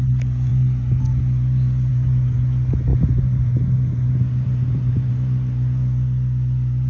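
Ferrari 458's V8 idling steadily with a low, even hum, and some uneven rumbling about two and a half to four and a half seconds in.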